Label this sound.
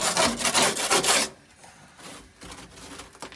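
scraping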